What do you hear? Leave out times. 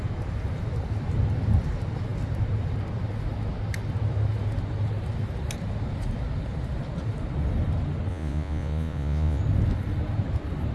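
Steady low rumble of distant city traffic, even throughout with no single vehicle standing out.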